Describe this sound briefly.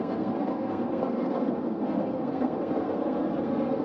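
Steady seaside ambience: a continuous rush of breaking surf and wind, with no distinct events.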